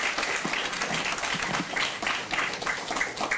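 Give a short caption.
Audience applauding.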